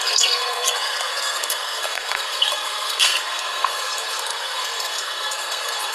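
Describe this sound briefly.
Computer mouse clicking now and then, a few single sharp clicks, over a steady hiss with faint high steady tones, with a few short squeaky chirps mixed in.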